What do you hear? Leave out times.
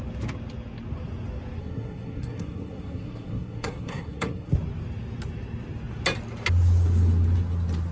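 Metal parts being handled and fitted.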